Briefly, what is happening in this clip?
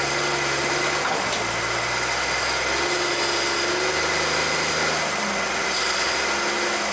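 Jeep Cherokee XJ engine running close to the microphone under light throttle while rock crawling, its revs stepping up and down again and again.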